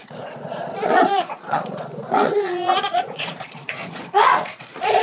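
Dogs barking in short outbursts and a baby laughing hard at the barking, the loudest outburst about four and a half seconds in.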